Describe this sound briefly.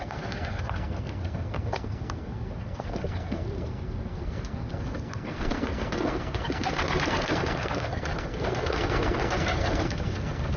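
Domestic pigeons cooing in a loft.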